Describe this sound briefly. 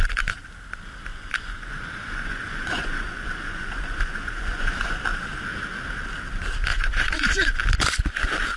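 Snowboard sliding and scraping over snow, with wind rumbling on a body-worn action camera's microphone.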